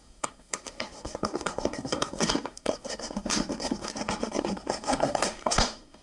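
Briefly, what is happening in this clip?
Utility knife blade cutting and scraping into the thin plastic base of a PET bottle, with the bottle crinkling in the hands: an irregular run of clicks and scratches.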